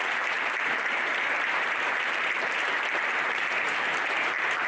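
Audience applauding steadily, a dense sustained clapping from a large crowd at the close of a lecture.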